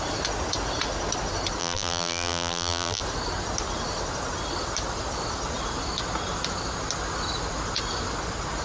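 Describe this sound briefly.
Quartzite being flintknapped.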